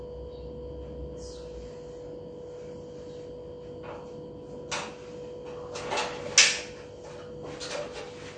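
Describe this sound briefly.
Stepladder knocking and rattling as someone climbs down it.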